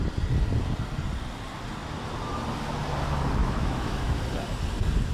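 Road traffic passing close by: cars going past with engine and tyre noise, the noise building through the second half as more vehicles go by.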